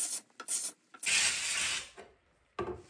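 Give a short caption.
Hand plane shaving the edge of a thin board: a run of short, quick strokes.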